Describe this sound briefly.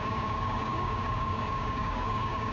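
Loud, steady engine and airflow noise inside the cockpit of a Lockheed TF-104GM Starfighter, whose General Electric J79 turbojet is running in flight.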